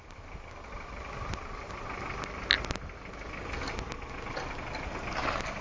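Van engine running as the vehicle drives slowly up close, its low hum growing steadily louder.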